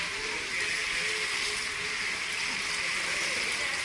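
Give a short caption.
Steady rush and light splashing of water in an indoor swimming pool, echoing in the hall, with faint distant voices underneath.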